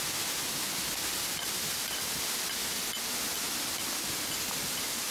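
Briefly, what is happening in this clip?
Steady hissing background noise.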